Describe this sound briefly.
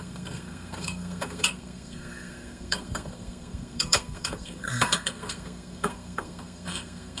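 A long screwdriver backing out the rocker-panel screws on a 1975 Corvette.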